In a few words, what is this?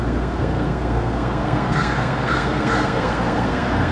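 crow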